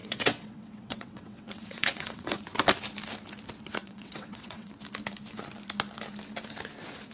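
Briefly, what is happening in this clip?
Plastic shrink-wrap being cut with a knife and peeled off a cardboard DVD digisleeve.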